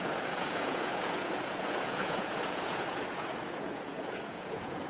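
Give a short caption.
Steady wash of wind and sea waves: an even hiss with no distinct engine tone or knocks.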